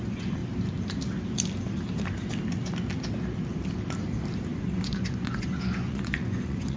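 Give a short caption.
Shih Tzu eating sardines and rice off a ceramic plate: scattered wet chewing and licking with small sharp clicks, over a steady low hum.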